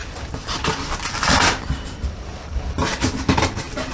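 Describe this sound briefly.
Short rustling and scraping noises from paper and kindling being handled at a stove's firebox as the fire is lit.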